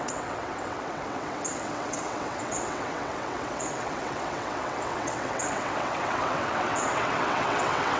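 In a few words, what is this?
street traffic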